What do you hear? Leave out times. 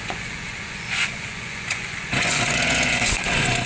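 Backpack brush cutter's small engine.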